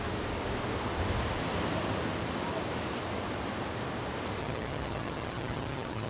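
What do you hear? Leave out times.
Steady, even hiss of outdoor ambience.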